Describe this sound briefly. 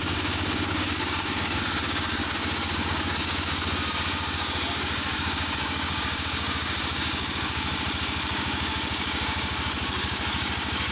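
Vertical band sawmill running steadily while ripping a timber beam lengthwise.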